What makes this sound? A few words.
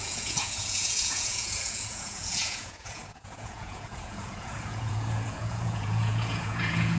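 engine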